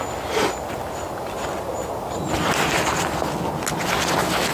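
Rustling of a jacket and backpack straps, then a single sharp plastic click about four seconds in: a backpack's chest-strap buckle being unclipped.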